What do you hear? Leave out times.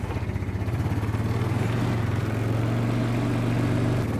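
Honda four-wheeler's single-cylinder engine running while the ATV is ridden, its note rising and falling with the throttle.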